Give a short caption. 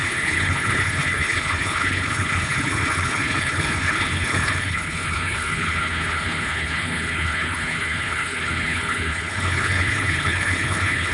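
Ski-Doo snowmobile engine running steadily under way, with track and wind noise.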